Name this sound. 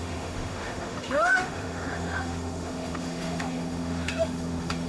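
voices and motor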